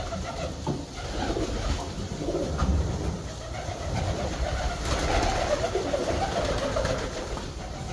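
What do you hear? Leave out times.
Alföldi-Körösi tumbler pigeons cooing in a low, continual murmur.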